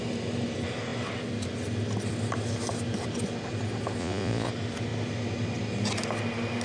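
Steady low hum with a few light clicks and taps, spread apart, of a hand handling a small scale-model camper and pressing its seat cushions into place.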